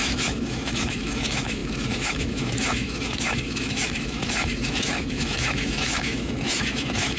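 A stack of cardboard baseball cards being flipped through quickly by gloved hands: faint repeated flicks and rustles of card sliding on card, about one or two a second.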